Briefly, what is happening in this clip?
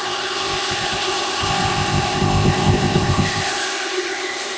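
Small consumer drone (DJI Mavic Mini) hovering, its propellers giving a steady, high-pitched hum.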